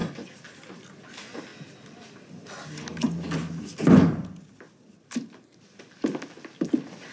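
An interior door opening and closing as someone comes into the room, with scattered soft knocks and clicks. The loudest is a dull thud about three and a half seconds in.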